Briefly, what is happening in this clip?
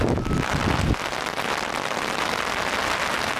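Steady rain falling on a flooded street.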